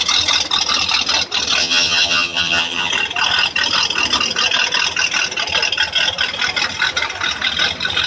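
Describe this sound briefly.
An engine idling with a rapid, even pulsing beat.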